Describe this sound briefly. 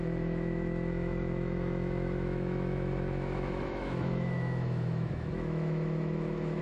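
Yamaha YZF-R3's parallel-twin engine through an Akrapovic full-system exhaust, heard from the rider's seat while riding.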